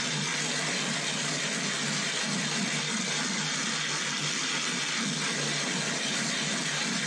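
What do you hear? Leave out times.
Silicon carbide sharpening stone being lapped flat on a glass plate with abrasive slurry: a steady, gritty grinding rasp as the stone is rubbed back and forth and around.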